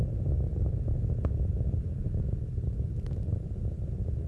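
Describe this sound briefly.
Space Shuttle Endeavour's two solid rocket boosters and three main engines firing during ascent, heard from the ground as a steady low rumble. The main engines have just been throttled back up to full after Max-Q.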